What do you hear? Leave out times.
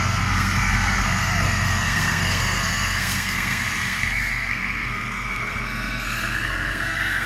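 Ford 6.0 Power Stroke turbodiesel V8 idling steadily.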